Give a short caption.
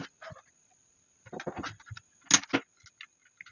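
Plastic switchboard parts being handled on a tabletop: irregular clicks, clatters and rattles as modular switches are pressed into the board and the board is moved about. A faint steady high whine runs underneath.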